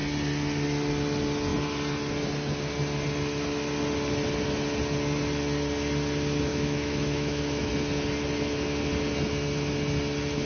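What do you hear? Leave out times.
Small boat's outboard motor running steadily at an even pitch as the boat travels along.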